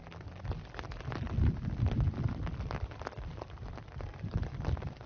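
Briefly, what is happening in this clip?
Rain falling on an umbrella overhead, heard as a steady hiss dotted with many separate drop ticks.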